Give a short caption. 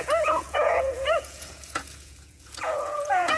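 A pack of hunting hounds baying together while running a rabbit's trail.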